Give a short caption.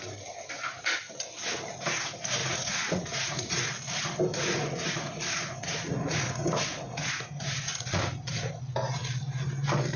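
Potato-stuffed paratha frying in oil on a hot iron tava, with a hiss of sizzling oil. A metal spatula presses and scrapes it in a run of short strokes.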